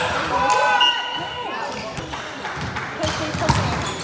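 Indoor volleyball rally in a large gym: players' voices calling out in the first second or so, and sharp smacks of the ball being hit, the clearest one near the end.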